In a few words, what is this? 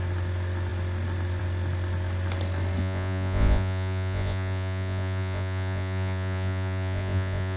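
computer mouse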